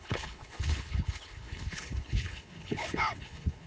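A soccer ball kicked on grass, a sharp thud at the start and another strike just after, then scattered thumps of running feet and the ball on the turf. A boy's voice calls out briefly about three seconds in.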